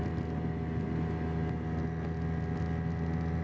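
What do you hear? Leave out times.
Vespa PX 125's single-cylinder two-stroke engine running steadily at an even cruising speed, heard from on board the moving scooter.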